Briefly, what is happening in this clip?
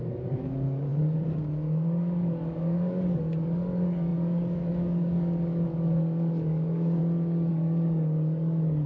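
A 4x4 SUV's engine revving up in a few rising sweeps.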